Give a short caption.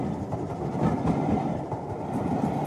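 A full-size train passing close by.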